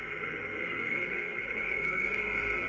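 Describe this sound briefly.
Motorcycle riding along a street.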